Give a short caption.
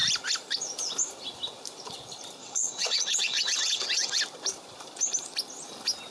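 Small songbirds chirping and twittering, with short high calls scattered throughout.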